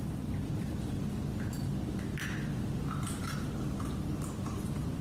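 Egg being opened over a glass bowl: a few faint clicks and crackles of eggshell being pulled apart, the loudest about two and a half seconds in, over a steady low room hum.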